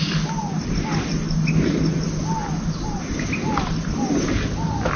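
Countryside ambience: a steady high-pitched insect drone, with a bird's short down-slurred chirps repeated several times a second over it.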